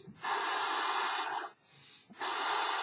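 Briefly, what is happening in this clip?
A man blowing up a large elephant-shaped balloon by mouth.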